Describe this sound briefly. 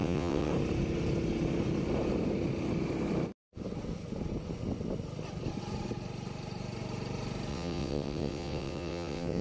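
Small motorcycle engine running steadily under way, with road and air noise, its note shifting a little as the bike rides.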